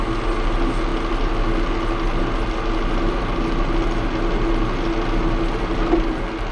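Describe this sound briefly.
Metal lathe running steadily with a brass workpiece spinning in the three-jaw chuck during a light finishing cut: a constant motor-and-gear whine with a low hum.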